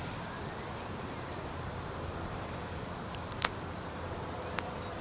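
Steady drone of a distant Cessna 150's engine over a low rumble, with a sharp click a little past halfway and a fainter one about a second later.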